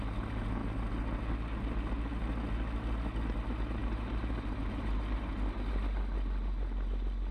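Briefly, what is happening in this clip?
Bensen B-7M gyrocopter in flight, heard from on board.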